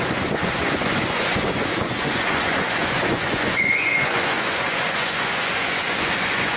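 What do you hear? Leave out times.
Heavy demolition excavators handling scrap iron: a continuous din of steel scraping and clanking against rubble and steel. A few brief, high metal squeals cut through it.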